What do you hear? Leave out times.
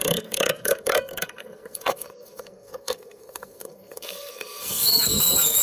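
A hand gouge cutting into a yew blank in many quick, short scraping strokes. Later a handheld rotary tool starts up with a loud, high-pitched whine that wavers in pitch as it grinds into the wood.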